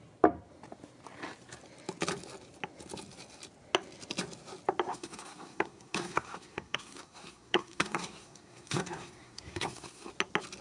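Pestle knocking and grinding in a mortar, crushing garlic: a run of irregular sharp knocks.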